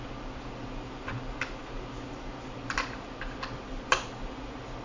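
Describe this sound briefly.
Scattered light clicks and creaks of hands tightening the plastic mount of a ParaZero SafeAir parachute unit on a DJI Phantom 4 to take up its play, over a steady low hum.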